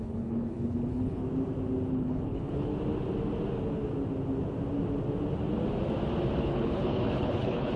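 Howling autumn wind: a steady low rush with several whistling tones that slowly rise and fall, and a higher, thinner whistle that swells from about halfway through.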